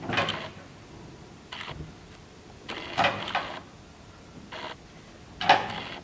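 Short bursts of scraping and rattling, about six, irregularly spaced, as a long line tied to a double bass lying on the stage is pulled and handled.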